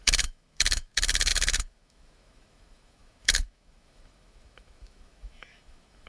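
Airsoft rifle firing close by in rapid bursts: two short bursts, then a longer one of about half a second, and one more short burst about three and a half seconds in.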